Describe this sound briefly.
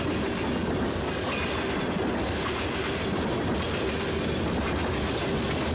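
Loaded freight cars rolling past close by: a steady rumble of steel wheels on rail with repeated clicks as the wheels cross rail joints.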